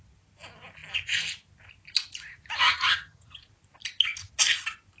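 Pet budgerigar chattering and warbling in a run of short bursts, starting about half a second in.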